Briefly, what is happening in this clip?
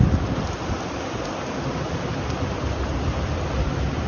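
Steady rushing water noise.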